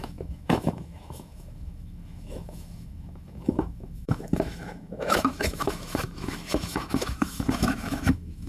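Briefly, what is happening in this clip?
Packaging being handled and opened: a few scattered clicks and rustles.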